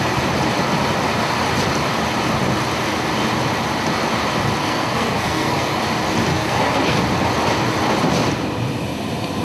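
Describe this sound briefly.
Passenger train running, heard from inside the carriage.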